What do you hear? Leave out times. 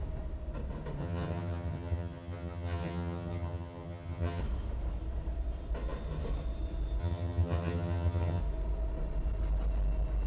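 Freight train rolling past on the rails.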